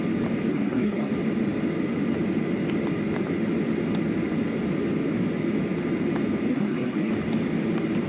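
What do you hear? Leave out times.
Steady cabin noise of a jet airliner taxiing, its engines running at low power, heard from a window seat over the wing. A faint steady whine sits above the rumble.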